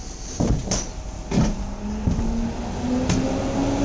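Scattered knocks and bumps of a handheld camera being moved through a cluttered room, about five in all. A faint steady hum comes in about one and a half seconds in and rises slightly in pitch.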